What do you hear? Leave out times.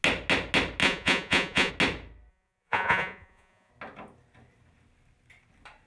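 Claw hammer striking the handle of a Phillips screwdriver seated in a rusted hinge screw.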